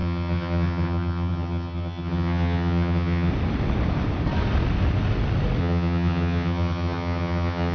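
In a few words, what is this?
motorcycle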